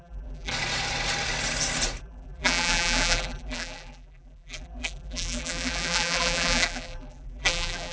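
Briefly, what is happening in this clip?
Benchtop mini metal lathe running with a steady motor hum, its cutting tool taking a series of short cuts into metal stock.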